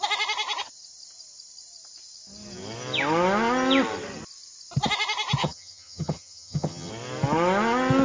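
Cow mooing twice in long, drawn-out calls, with short wavering sheep bleats near the start and about five seconds in.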